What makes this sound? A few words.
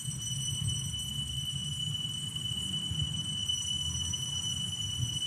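altar bell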